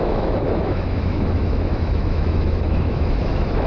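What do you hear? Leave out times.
Heavy wind rush over the microphone of a moving motorcycle, swelling and easing, with the steady low drone of the Suzuki Bandit 1250's inline-four engine underneath.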